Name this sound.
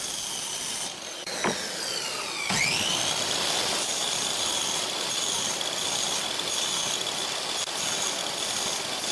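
miter saw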